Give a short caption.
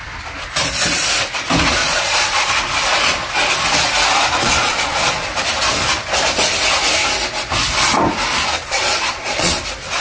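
Styrofoam insulation board rubbing and scraping against an aluminum garage door panel as it is bent and pushed into the recess, with scattered sharp knocks and clicks.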